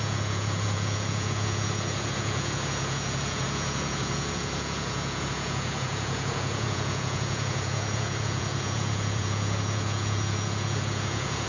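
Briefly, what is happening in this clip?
A vessel's engine droning steadily under the rushing hiss of foaming water churned up alongside the moving hull.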